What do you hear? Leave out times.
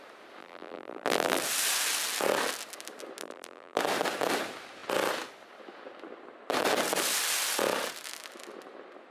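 Vulcan Pyrotechnics 'Intense' firework barrage firing volleys that burst into dense crackle.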